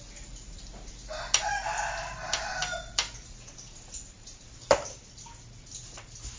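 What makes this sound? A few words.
rooster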